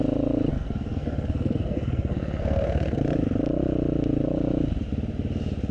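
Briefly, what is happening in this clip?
Off-road motorcycle engine revving up and down over and over as the throttle is opened and closed, its pitch climbing in short spurts and falling back.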